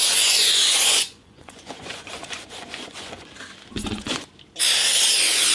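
Aerosol brake cleaner sprayed onto a new brake rotor in two long hissing blasts, the first just after the start and the second near the end. Quieter sounds of the rotor being handled and turned in its cardboard box fill the gap between them.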